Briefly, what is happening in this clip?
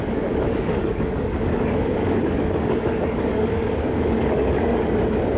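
Freight train cars of a sand train, mostly covered hoppers, rolling past close by. Their steel wheels give a steady rumble with clickety-clack over the rail joints, and a steady tone runs underneath.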